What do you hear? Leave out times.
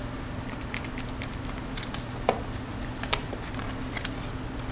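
Cats pawing in a plastic tub of water after floating treats: scattered light splashes and taps.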